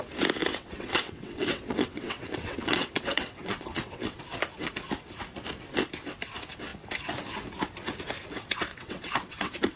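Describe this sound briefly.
Crunching and crackling of packed coarse crushed ice being bitten, chewed and broken apart by hand, in a dense, irregular run of crisp crunches.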